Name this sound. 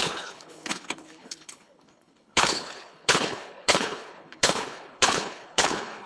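pistol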